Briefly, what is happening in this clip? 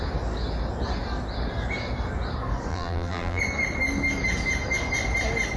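Woodland birdsong.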